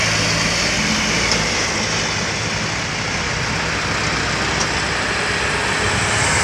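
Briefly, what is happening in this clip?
Truck engines running as the trucks work through a sharp bend.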